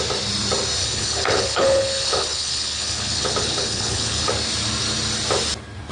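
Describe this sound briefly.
Wooden spatula stirring and scraping besan roasting in ghee in a nonstick pan, in short irregular strokes.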